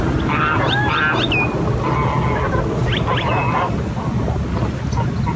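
Geese honking: a run of short, nasal, repeated calls that thin out about three and a half seconds in, over a steady low rumble.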